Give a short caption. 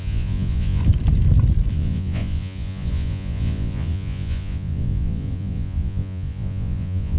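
Wind buffeting the microphone, a heavy low rumble.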